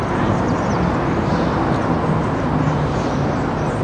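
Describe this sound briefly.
Polo match field ambience: a steady outdoor haze of noise with faint, scattered hoofbeats of polo ponies on the turf and the odd sharp tick.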